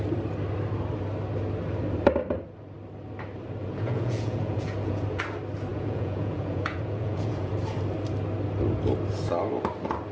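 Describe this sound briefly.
Water at a rolling boil bubbling steadily in a stainless steel pot, with scattered clinks and knocks of metal as sliced potatoes go in.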